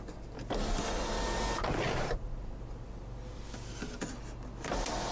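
Clicks of the overhead console switch, then the 2020 Acura RDX's power sunroof motor running for about a second and a half. It stops, and starts again near the end with a steady tone.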